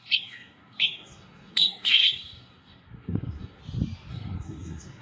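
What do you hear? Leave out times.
Javan myna calling.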